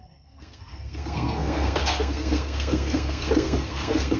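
Small dogs jostling and making repeated short, low grunting sounds, over a steady low rumble that starts about a second in.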